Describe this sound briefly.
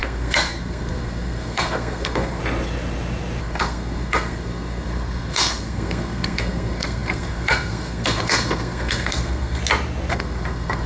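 Irregular sharp metallic clicks and clinks of a wrench and a threaded nut being worked on a steel Monarch 10EE lathe spindle, over a steady low electrical hum.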